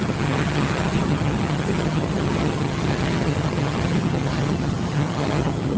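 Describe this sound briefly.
Wind buffeting the microphone in a steady, gusty rumble over the wash of sea waves.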